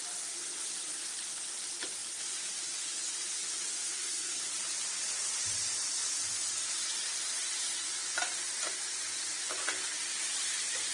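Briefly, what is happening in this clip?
Chicken pieces frying with a steady sizzle in a metal pan while a utensil stirs them, clinking against the pan.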